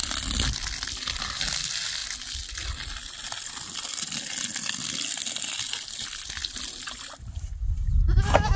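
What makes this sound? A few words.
hose water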